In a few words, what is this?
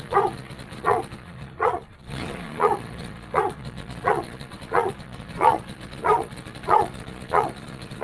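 dog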